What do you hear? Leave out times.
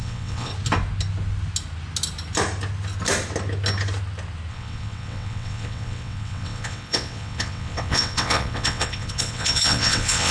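Scattered metallic clicks and clanks of hand tools being worked on subframe bushing hardware, over a steady low hum.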